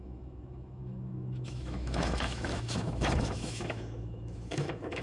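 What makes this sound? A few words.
paper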